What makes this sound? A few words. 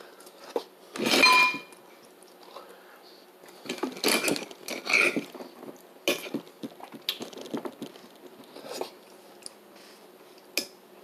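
cutlery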